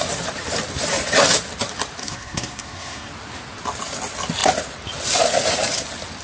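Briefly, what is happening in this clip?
Dry grass, dead twigs and fallen leaves rustling and crackling irregularly as a cat pushes through the undergrowth.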